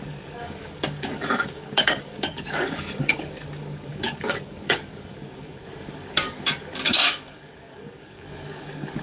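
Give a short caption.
Metal spoon stirring thick paneer apple jam in a pressure cooker pan, scraping and clinking against the pan's metal sides.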